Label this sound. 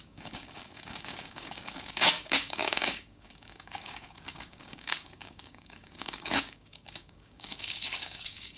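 plastic bag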